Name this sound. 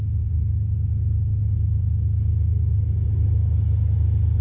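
train horn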